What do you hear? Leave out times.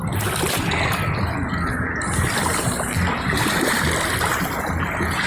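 Small waves lapping at a muddy lakeshore, a soft steady wash.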